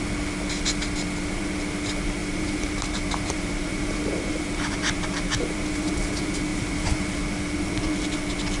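Felt-tip marker pen ticking and scraping on the metal housing of a small synchronous gear motor as marks are drawn on it: a few faint clicks and scratches over a steady background hum.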